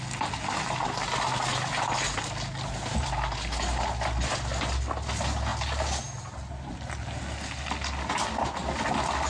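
Heavy diesel construction machinery running with a steady low drone, under scattered clanks and knocks; one sharp knock near the end is the loudest sound.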